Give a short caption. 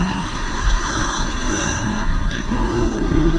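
KTM 250 SX-F single-cylinder four-stroke motocross engine heard from onboard the bike, revving up and down repeatedly as the throttle is opened and closed through corners and straights.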